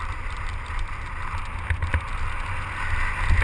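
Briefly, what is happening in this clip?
Mountain bike descending a rocky dirt singletrack, heard from a helmet camera: constant wind buffeting on the microphone, with tyre noise on dirt and frequent rattles and knocks as the bike rolls over rocks and roots.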